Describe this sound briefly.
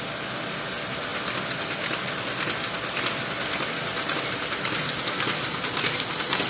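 MBO paper-folding machine with a reconditioned Z2 knife-folding unit running, with sheets passing through its belts and rollers.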